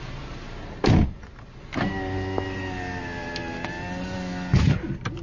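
Power window motor of a 2007 Toyota Corolla LE running for about three seconds, a steady whine that ends in a clunk as the glass reaches its stop. A single loud knock comes about half a second in, before the motor starts.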